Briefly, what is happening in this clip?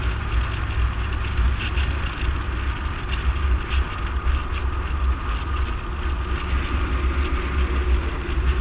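Car driving at road speed, with steady engine and tyre noise under heavy wind buffeting on the exterior-mounted camera's microphone.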